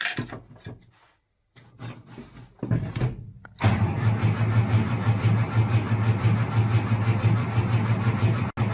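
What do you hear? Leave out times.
A few clicks and key jangles at the dashboard.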